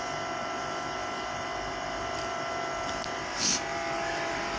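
Steady electrical buzz with many fixed tones, broken by a sharp click about three seconds in and a short hiss just after it.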